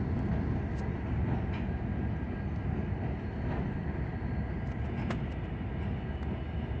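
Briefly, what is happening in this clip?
Freight train of covered hopper cars rolling across a steel truss railroad bridge.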